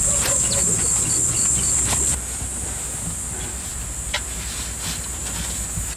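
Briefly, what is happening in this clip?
Crickets chirping in a steady, high-pitched chorus, with a few faint clicks.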